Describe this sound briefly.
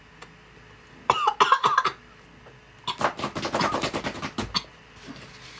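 A woman coughing and sputtering from the burn of a mouthful of wasabi-loaded abalone.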